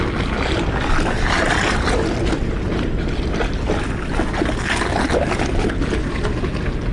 Amble Pier, Morpeth, UK - pattering waves ... up ..? and back ..?
Amble Pier ... pattering waves ... a structure under the pier separates a lagoon from the main stream of water ... incoming waves produce this skipping effect by lapping the metal stancheons ... two fishing boats disrupt the pattern ... then it returns ... recorded using a parabolic reflector ... just fascinated by this ...